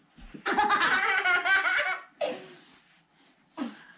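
A child laughing loudly, a pulsing burst of about a second and a half starting just under a second in, followed by shorter bursts of laughter.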